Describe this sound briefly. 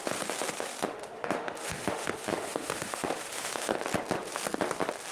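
Firework batteries going off in rapid succession: a dense stream of bangs and crackling.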